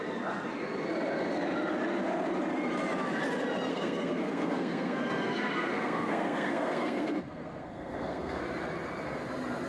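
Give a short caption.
Bolliger & Mabillard inverted roller coaster train running over its steel track close by.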